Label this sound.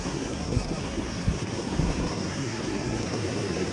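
ocean surf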